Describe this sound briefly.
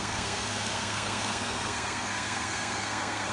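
Water-well drilling rig blowing out its borehole with compressed air: a steady, loud rush of air, water and cuttings over a low engine hum.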